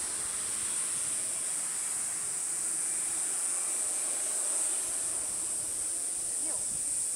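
A distant Airbus A380's jet engines on its landing rollout, a steady broad rushing noise with no distinct tones, alongside a steady high-pitched hiss.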